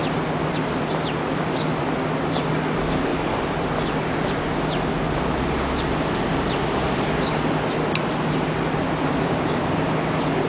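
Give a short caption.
Steady city street ambience: a constant wash of traffic noise with a low hum under it, and many short, high, falling chirps repeating throughout.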